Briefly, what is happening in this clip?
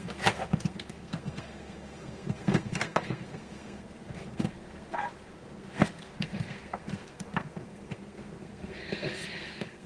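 Thin palette knife being worked under the bridge of a Martin D-28 acoustic guitar to part its glue joint: irregular small clicks, scrapes and light taps against the bridge and top.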